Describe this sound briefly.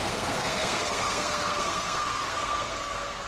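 A train passing close by and moving away.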